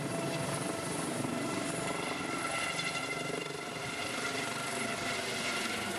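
Air ambulance helicopter flying overhead just after take-off: steady rotor chop with a whine from the turbine engines.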